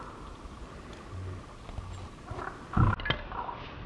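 Axe striking and splitting a log on a wooden chopping block, with one heavy chop about three seconds in and a lighter knock right after it.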